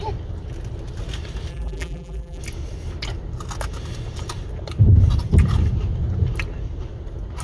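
A man chewing a soft, marinated tofu beef cake snack with his mouth closed: small wet mouth clicks over a steady low hum. A couple of dull low thumps about five seconds in.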